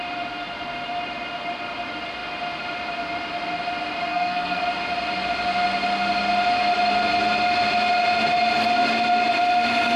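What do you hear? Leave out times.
German DB ICE 3 high-speed electric train approaching along the platform and passing close by.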